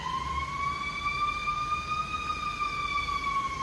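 Fire engine siren wailing at a high, held pitch that creeps up slightly and then begins to sag near the end.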